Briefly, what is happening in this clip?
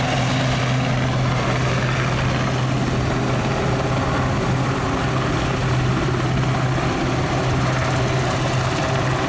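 Westland Sea King HAS.5 helicopter hovering low and close, its main rotor and twin Gnome turboshaft engines running loud and steady.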